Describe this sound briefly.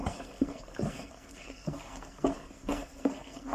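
Wooden spoon stirring thick pumpkin risotto in a metal pot as grated cheese is worked in, making irregular wet squelches and light knocks of the spoon against the pot.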